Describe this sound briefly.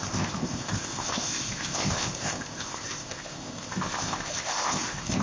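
Wind buffeting the microphone over lapping water, with scattered small splashes and knocks as a man wades and pushes an inflatable boat out from the shore. The boat's air-prop motor is not running.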